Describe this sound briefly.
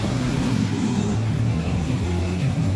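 Heavy city traffic rumbling.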